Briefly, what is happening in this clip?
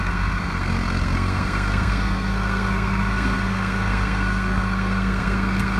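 Farm tractor's diesel engine running steadily while it tows a grader along a gravel forest road.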